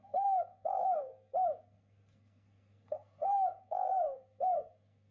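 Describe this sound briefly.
Spotted dove cooing in the single-'kuk' call style.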